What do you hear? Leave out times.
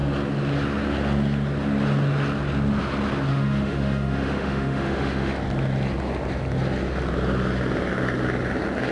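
Boeing B-17 Flying Fortress's four Wright R-1820 Cyclone radial engines droning steadily on a low pass.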